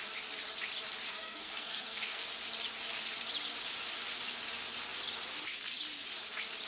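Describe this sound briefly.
Electric bicycle motor whining steadily as it rides.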